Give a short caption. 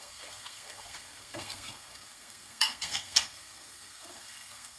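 Scattered clinks and knocks of a nonstick pan and its glass lid being handled, with chestnuts shifting against each other in the pan.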